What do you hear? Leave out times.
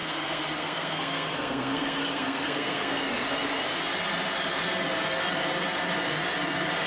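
iRobot Roomba 880 robot vacuum running on carpet.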